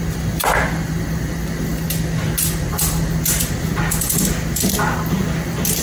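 A carrot being peeled by hand: short, crisp scraping strokes at an irregular pace, after a sharp knock about a second in.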